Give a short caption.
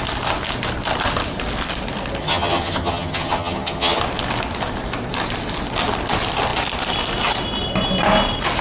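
Plastic courier mailer bag crinkling and crackling as it is cut open with scissors and pulled apart, a dense run of small clicks with a few louder snaps.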